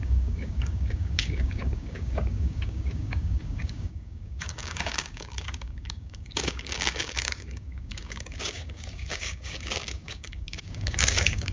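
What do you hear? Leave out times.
Close-up eating sounds: crunchy bites and chewing of fried fast food, including a Jack in the Box taco bitten through its paper sleeve, with crinkling of the paper wrapper.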